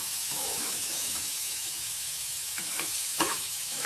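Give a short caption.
Chopped onion, chilli, curry leaves and soaked chana dal sizzling in hot oil in a kadai, a steady frying hiss.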